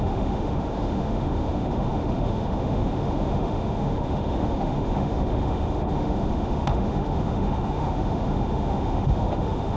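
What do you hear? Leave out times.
Steady, muffled low rushing noise on the kayak.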